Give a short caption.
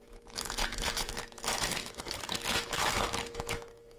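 A foil trading-card pack being torn open and its wrapper crinkled.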